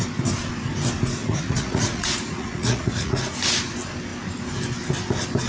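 Pencil writing on paper: soft, faint scratching strokes, with a few light ticks near the end.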